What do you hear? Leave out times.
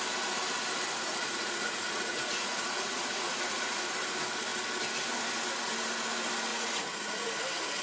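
Electric motors of a wheeled shooter prototype, geared 5:1, spinning its wheels.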